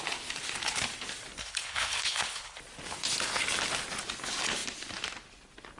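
Newspaper pages rustling and crackling as the paper is opened and leafed through, for about five seconds, dying away shortly before the end.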